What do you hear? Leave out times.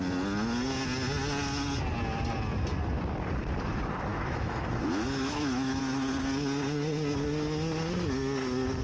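Fantic XE 300 two-stroke enduro motorcycle engine being ridden hard off-road, its pitch repeatedly climbing under throttle and dropping off as the rider shifts or rolls off.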